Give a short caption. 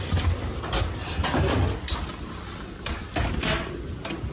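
Passenger carriages rolling past along the platform, the wheels giving a steady rumble with a thin high squeal.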